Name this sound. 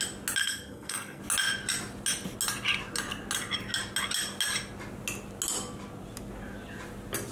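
spoon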